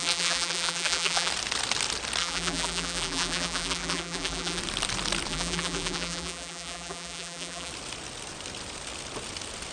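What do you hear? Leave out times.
Light rain falling outdoors: a steady fine hiss with many small drop ticks.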